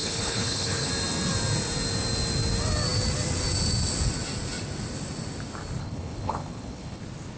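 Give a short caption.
Radio-controlled Bell 206 JetRanger scale model helicopter flying past.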